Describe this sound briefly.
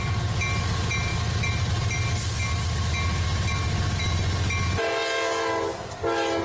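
CSX diesel freight locomotives passing close by: engines running loud, horns sounding, and railcar wheels clattering over the rails.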